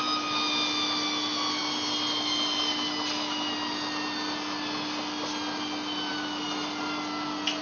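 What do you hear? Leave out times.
Samsung WF8804RPA front-loading washing machine winding down from an 800 rpm inter spin: a steady motor hum with a slowly falling whine as the drum slows.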